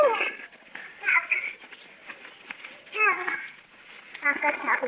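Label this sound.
vocal calls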